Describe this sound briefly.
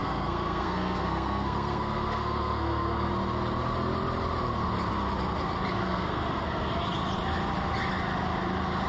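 Go-kart driven hard around a smooth indoor track, heard from onboard: its motor note rises and falls with speed through the corners, with tyres squealing and skidding on the polished floor.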